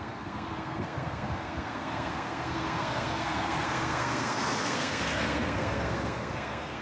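A motor vehicle passes close by. Its sound swells to a peak a little past the middle and fades, with a faint high whine that drops in pitch as it goes past.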